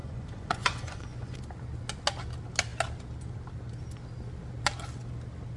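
About seven sharp clicks and taps, scattered irregularly, over a steady low hum.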